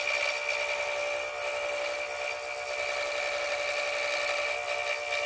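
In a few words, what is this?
scroll saw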